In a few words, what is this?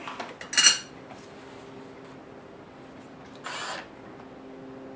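power drill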